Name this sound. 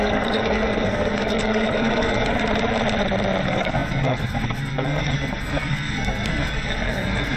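boat engine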